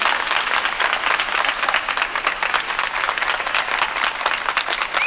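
Audience applauding, dense clapping throughout, with a high cheer near the end.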